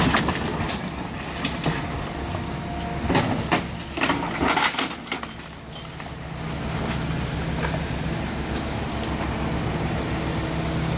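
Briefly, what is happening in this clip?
Hitachi Zaxis 250LC-6 excavator's diesel engine running steadily.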